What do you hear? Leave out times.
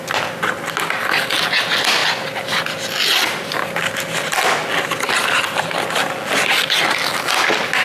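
Cardboard carton being torn open along its perforated strip and its flaps bent back: irregular rips, scrapes and crackles of the paperboard under the hands.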